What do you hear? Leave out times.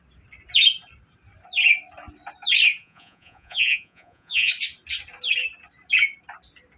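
Several budgerigars chirping: quick runs of short, high calls with brief pauses between the runs.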